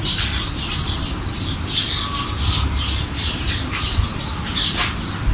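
Birds chirping and squawking in rapid, irregular short calls, several a second.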